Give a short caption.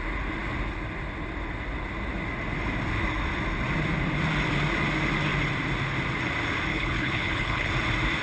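Wind rushing over the microphone of a paraglider in flight: a steady noisy rush that swells and eases a little.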